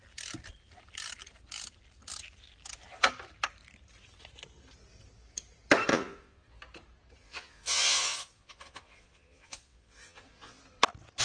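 Hand ratchet with an E14 inverted Torx socket clicking in short strokes as it backs out the bolt that holds the serpentine belt tensioner. About halfway through come a couple of longer, noisier runs of clicking.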